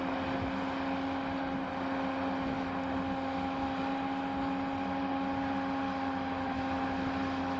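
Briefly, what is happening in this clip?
Liebherr R980 SME front shovel's diesel engine running at a steady high speed while it works.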